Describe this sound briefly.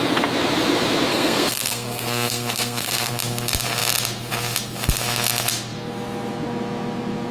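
Steady hiss.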